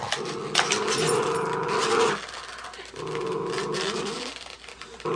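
Miniature schnauzers growling in a tug-of-war over an empty plastic water bottle: three long growls with short breaks, and a few sharp crackles of the plastic bottle.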